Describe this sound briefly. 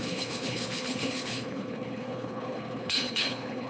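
Hand wire brush scrubbing a fresh MIG weld bead on steel to clean it up, in two long spells of steady scratching.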